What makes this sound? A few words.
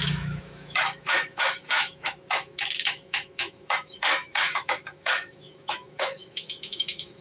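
camshaft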